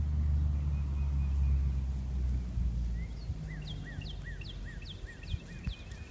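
A low steady hum fades out about two and a half seconds in, and then a bird sings a series of about eight clear, down-slurred whistled notes, two or three a second. A few soft low thumps come near the end.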